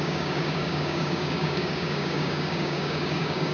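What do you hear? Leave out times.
Steady low hum with an even hiss: continuous room background noise, with no distinct handling sounds.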